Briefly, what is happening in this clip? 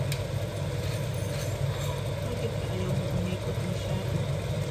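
A hand pepper mill twisted over a pan of tomato sauce, with faint scattered ticks over a steady low hum.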